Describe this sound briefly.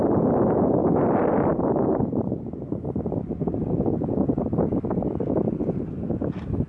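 Wind buffeting the camera microphone in gusts that start and stop abruptly.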